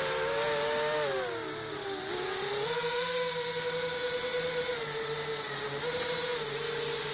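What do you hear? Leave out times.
A 5-inch quadcopter's brushless motors and propellers whine, several close pitches at once, rising and falling with throttle.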